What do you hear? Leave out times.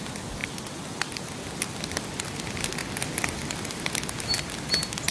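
Campfire crackling and popping in a steady, irregular stream of sharp snaps over a soft hiss.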